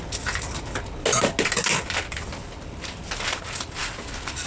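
Short rustles and light clicks from glutinous rice and its packaging being handled and measured out, most of them about one and a half seconds in.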